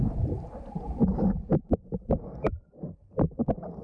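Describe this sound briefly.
Muffled underwater water noise picked up by a submerged GoPro Hero 5: a dense low rumble and gurgling of moving water.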